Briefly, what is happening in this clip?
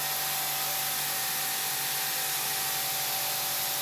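Skin packing machine running its vacuum cycle: the steady hiss and hum of its vacuum pump drawing the plastic film down tight over the product on the card.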